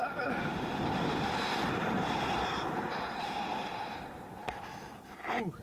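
Wind rushing over the camera microphone during a rope-jump free fall: a loud steady rush that slowly fades over about four seconds as the rope takes the fall. It opens with a short yell at the jump, a single sharp click comes near the end, and the jumper lets out a gasped 'ух' at the very end.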